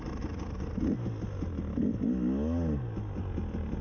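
Off-road motorcycle engine running under load, its pitch rising and then falling once about two and a half seconds in as it revs.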